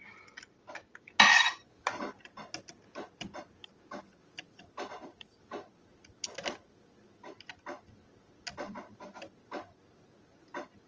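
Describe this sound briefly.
Precision screwdriver clicking and scraping in the screws of a plastic Plarail Caitlin toy train chassis as they are driven in: a run of light, irregular ticks.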